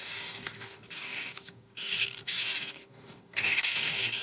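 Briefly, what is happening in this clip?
Felt-tip permanent marker drawn over paper, the tip rubbing and scratching as it traces lines.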